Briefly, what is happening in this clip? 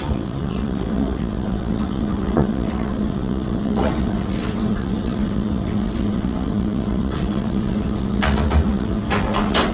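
Kitchen clatter at a stove: several sharp knocks of cookware or cabinet doors.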